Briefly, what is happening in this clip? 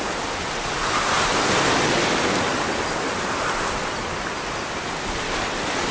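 Ocean surf.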